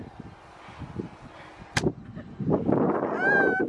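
A game of catch with a tennis ball: a single sharp knock about two seconds in, then loud rustling handling noise as the person filming moves, and a woman's high-pitched squeal held near the end.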